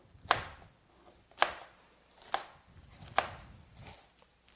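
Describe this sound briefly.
Chef's knife chopping cabbage on a cutting board.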